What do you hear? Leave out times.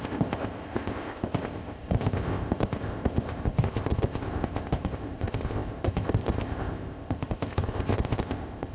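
Fireworks show.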